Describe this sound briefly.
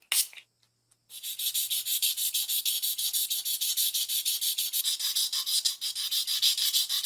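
P500 abrasive sponge rubbed by hand over a metal lighter case.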